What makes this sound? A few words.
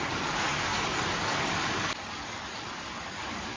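rain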